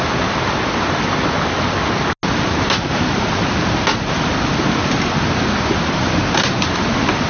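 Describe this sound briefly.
A forest stream rushing steadily over rocks.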